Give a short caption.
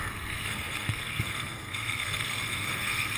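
Skis sliding and scraping over packed snow, mixed with wind rushing over the camera microphone.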